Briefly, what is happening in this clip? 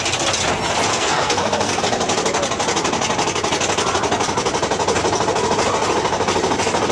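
Big Thunder Mountain Railroad mine-train roller coaster rolling along its track, heard from on board: a rapid, steady mechanical clatter that holds unchanged throughout.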